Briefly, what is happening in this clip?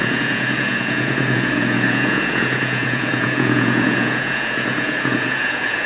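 Philco electric hand mixer running steadily, its beaters churning thick vanilla cake batter of flour and milk in a bowl.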